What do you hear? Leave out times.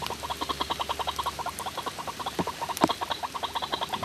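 White-breasted waterhen (ruak-ruak) call.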